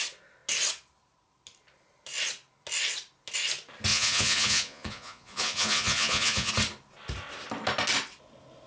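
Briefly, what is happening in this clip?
Rusty steel pocket-knife parts being scrubbed with a hand wire brush and rubbed with a sanding block on a wooden bench: fast back-and-forth rubbing strokes in several bursts, with short pauses between them.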